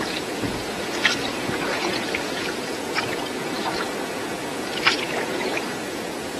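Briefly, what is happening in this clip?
Rowing a small rowboat with a pair of oars through shallow lagoon water.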